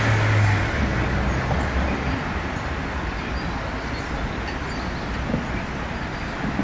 Avenue du Temple, Lausanne, Suisse - ambiance extérieure
rumeur urbaine depuis fenêtre captée par couple Schoeps